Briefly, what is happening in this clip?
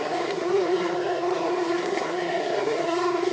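Zero-turn ride-on mower's engine running at a steady speed, its pitch wavering slightly now and then.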